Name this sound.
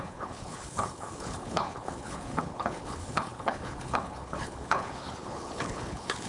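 press hammer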